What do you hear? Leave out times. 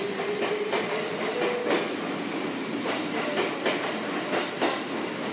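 JR 651 series 1000-number electric multiple unit accelerating out of a station.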